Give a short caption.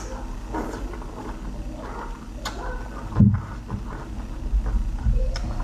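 Close-miked eating sounds: wet chewing and sucking on cooked octopus tentacles.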